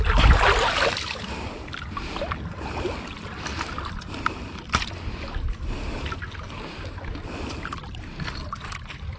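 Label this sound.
water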